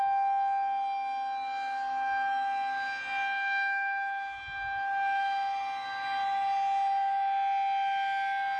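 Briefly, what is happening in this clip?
High-pitched Federal Signal 2001-SRNB electromechanical siren sounding the alert signal, a single steady tone that holds its pitch.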